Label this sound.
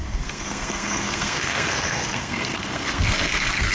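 bicycle tyres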